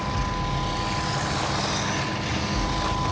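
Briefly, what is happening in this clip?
Small RC truck with a 390 brushed motor driving on concrete: its motor whine and tyre noise swell at times as it runs about, over a steady mechanical hum with constant tones.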